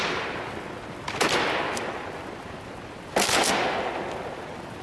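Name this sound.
whip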